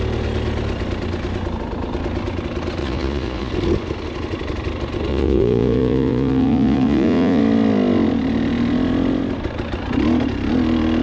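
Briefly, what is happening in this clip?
KTM 300 XC two-stroke dirt-bike engine running steadily at low revs.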